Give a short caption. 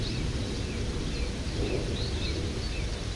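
Small birds chirping and singing in the background over a steady low outdoor rumble, all faint.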